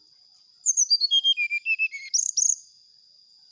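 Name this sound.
flycatcher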